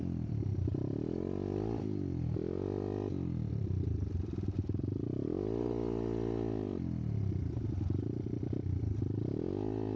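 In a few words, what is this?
motorcycle engine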